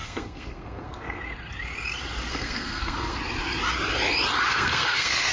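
Electric radio-controlled car driving on a dirt track, its motor whine rising and falling in pitch as the throttle changes. It grows louder toward the end as the car comes close, peaking about four and a half seconds in with a rush of noise, then eases off.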